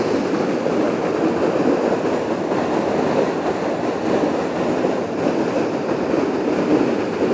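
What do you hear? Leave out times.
Water pouring over a concrete dam spillway and churning as white water in the chute below: a loud, steady rush.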